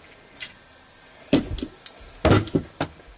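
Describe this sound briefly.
Irregular clicks and knocks of brass fittings, copper pipe and a tubing cutter being handled and set down on a table, with one brief metallic scrape that rings for a moment late on.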